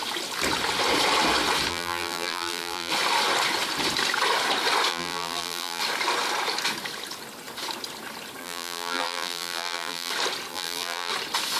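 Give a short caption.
Shallow water swished and splashed across a drained vinyl pool floor by a push broom, in irregular surges.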